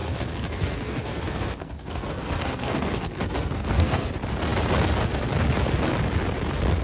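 Strong storm wind gusting hard and buffeting the microphone: a dense, loud rushing that rises and falls with the gusts.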